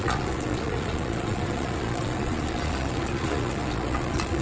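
Food sizzling on a hot hibachi teppanyaki griddle as oil is squeezed onto it, a steady hiss over a low background rumble, with a couple of faint clicks.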